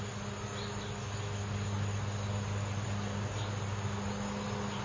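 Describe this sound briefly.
Insects chirping in a steady high, pulsing chorus over a low steady hum.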